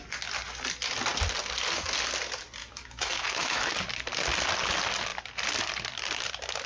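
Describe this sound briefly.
Packaging being rummaged through and handled while the cooler's box is searched for its manual.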